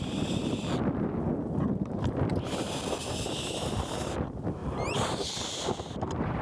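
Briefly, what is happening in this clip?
Wind buffeting the microphone and rustling the leaves and branches of a small tree, a steady rushing noise.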